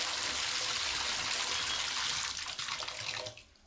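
Water pouring from a bathtub spout into the tub from a freshly rebuilt three-handle tub/shower valve, shut off at the handles: the steady rush fades out about three seconds in.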